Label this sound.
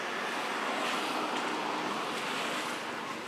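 background noise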